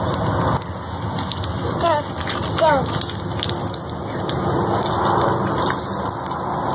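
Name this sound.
insect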